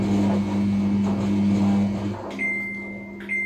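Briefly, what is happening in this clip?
Samsung front-loading washing machine in its wash cycle: the drum motor hums steadily while the drum tumbles the soapy load.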